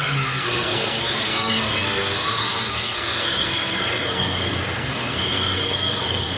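Small handheld grinder cutting steel window-frame stock: a continuous grinding noise with a high whine that wavers in pitch.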